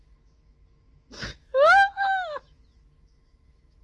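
A sharp intake of breath, then a two-part high-pitched squeal from a woman, the pitch rising and falling on each part.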